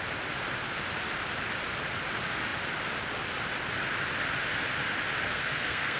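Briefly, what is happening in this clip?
Steady rush of wind noise from a car driving along the road.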